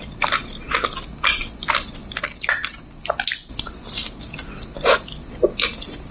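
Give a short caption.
Close-miked biting and chewing of a mint chocolate donut: a steady run of soft, wet mouth sounds and many sharp clicks.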